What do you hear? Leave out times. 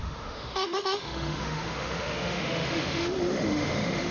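Lorries' diesel engines running as they pull past, with short blasts on a truck horn a few times.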